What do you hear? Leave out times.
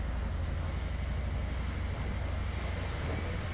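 Car being driven: a steady low rumble of engine and road noise.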